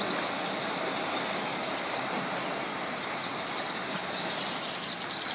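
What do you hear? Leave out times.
Lake Erie waves washing on the shore: a steady rushing wash that swells and eases.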